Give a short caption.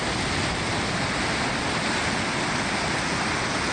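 A brook in flood, brown with mud, pours out of a concrete spillway chute and churns into standing waves below it. The water makes a steady rush.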